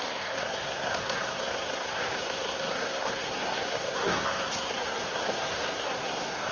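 Steady street background with a car engine idling. A single thump about four seconds in.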